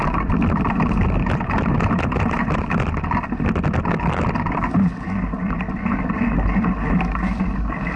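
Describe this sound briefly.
Mountain bike ride heard through a bike-mounted action camera: a steady loud rush of wind buffeting the microphone, with continual clicks and rattles from the bike and camera mount jolting over the bumpy dirt trail.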